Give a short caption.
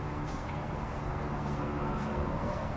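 Steady low hum of distant road traffic, with faint soft footsteps on sand coming through at a regular pace.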